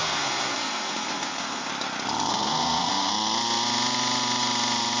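Ryobi CS30 trimmer's small two-stroke engine running. Its speed is dropping at first, then it is revved up about two seconds in and held high, easing off near the end. It runs a little rich.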